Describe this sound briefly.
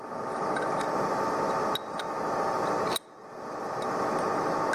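TOS SN63B metal lathe turning a rusty wheel hub with a DCMT insert: a steady cutting noise with a constant hum underneath. About five sharp metallic clinks are spread through it.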